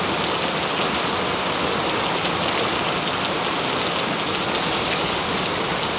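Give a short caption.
Gentle rain falling steadily in an even patter.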